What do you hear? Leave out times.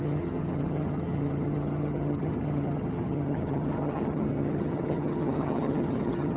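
KTM 890 Adventure R's parallel-twin engine running steadily at cruising speed under a rider and pillion.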